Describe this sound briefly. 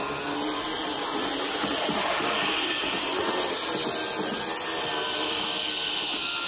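Z-scale model train running along the track.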